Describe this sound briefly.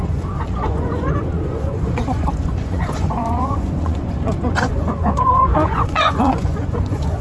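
A flock of hens and roosters clucking as they feed.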